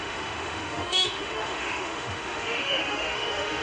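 Street traffic noise picked up on a phone video, steady throughout, with one brief sharp sound about a second in.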